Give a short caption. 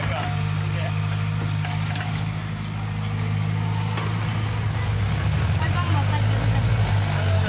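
Heavy diesel engine of a working excavator running steadily.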